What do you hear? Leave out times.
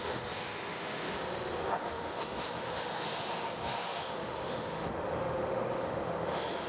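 Two-component spray foam gun hissing steadily as insulation foam is sprayed into the wall cavities, over a steady mechanical hum from the spray rig.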